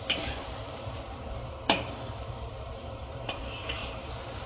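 Chicken and vegetables sizzling as they stir-fry in sauce in a hot wok. A few sharp clacks of the spatula against the wok cut through, the loudest about two seconds in.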